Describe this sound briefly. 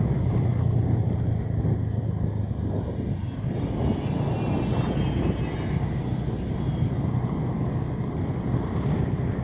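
Steady low engine and road rumble from a vehicle travelling along a street.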